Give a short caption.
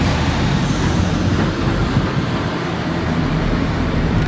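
Armoured police truck's engine running as it drives slowly past, with tyre and road noise.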